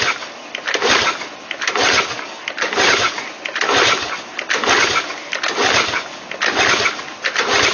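Small Honda four-stroke single being kicked over again and again for a compression test, with a compression gauge in place of the spark plug and the throttle held open. There is about one kickstart stroke a second, each a short burst of cranking noise.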